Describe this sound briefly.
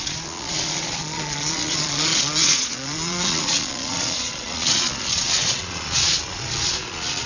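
Two-stroke gas string trimmer running, its engine revving up and down with the throttle, with many sharp ticks as the spinning line strikes debris.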